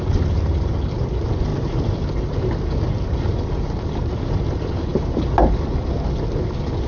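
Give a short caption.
Steam condensing in a 2-inch acrylic pipe makes a steady bubbling, hissing noise, with 1% air from a bicycle pump keeping water hammer suppressed.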